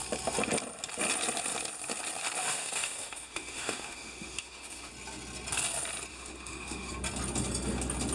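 Mixed coins clattering as they are poured from a plastic container into a coin-counting machine's tray, then jingling and sliding as a hand spreads the pile toward the feed slot. The counting machine runs with a low hum underneath.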